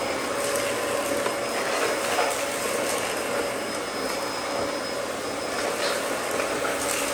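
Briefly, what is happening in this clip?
Scattered clicks and knocks.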